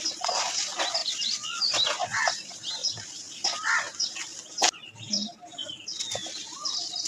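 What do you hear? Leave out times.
Dry red dirt crumbling and crunching as hands squeeze and break it, with powder trickling back down. Birds chirp throughout.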